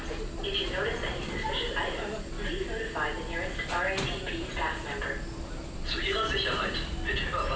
ticket passage with pneumatic doors at the exit of the subway station - people passing by - an safety anouncement
international city scapes - social ambiences and topographic field recordings
Paris, France